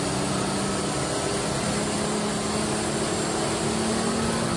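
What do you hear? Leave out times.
Sixteen-cylinder engine heard from inside the cab of an old vehicle on the road.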